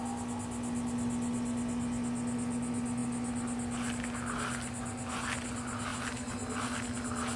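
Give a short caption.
Outdoor insects chirping in rapid repeated strokes over a steady low mechanical hum.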